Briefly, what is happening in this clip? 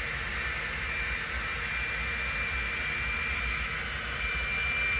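Handheld hair dryer running on a steady setting: a constant rush of blown air with a thin high whine that fades in and out.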